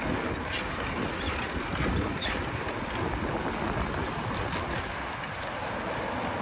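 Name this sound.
road traffic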